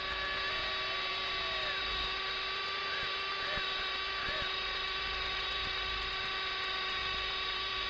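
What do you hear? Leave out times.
Electric motors and rotor of an MJX F45 RC helicopter running in flight, a loud, steady high whine heard close up from a camera on board.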